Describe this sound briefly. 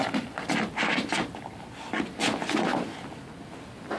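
English cream golden retriever puppy scrabbling and squirming on an air mattress, with its paws scraping and sliding over the mattress and the blanket rustling, in irregular bursts.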